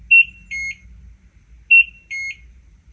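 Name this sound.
washing machine beeper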